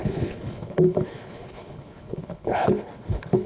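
Wooden baton tapping wooden wedges into a crack in a dead log to split it: a few sharp wooden knocks with a short ringing tone, a double knock about half a second in and two more near the end.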